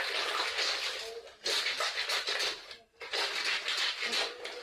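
Wet clothes being scrubbed by hand in a basin of soapy water, fabric rubbed against fabric in quick strokes about three a second, with a short pause about three seconds in.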